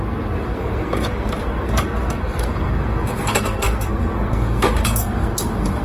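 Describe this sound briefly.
Glassware and wooden utensils being lifted out of a metal wire dish rack: a handful of faint, separate light clinks and knocks, over a low steady hum.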